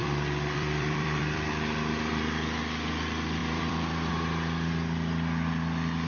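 Swaraj 855 tractor's diesel engine running hard at a steady pitch under the load of a tractor tug-of-war pull.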